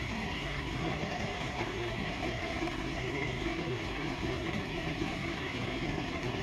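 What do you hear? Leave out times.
Kobelco SK75 excavator running steadily while its boom, arm and bucket are worked, the engine note overlaid with higher tones that shift as the hydraulics move.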